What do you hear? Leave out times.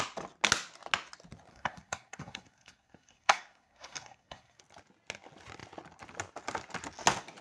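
Clear plastic blister packaging and its paper insert crinkling and clicking as they are handled.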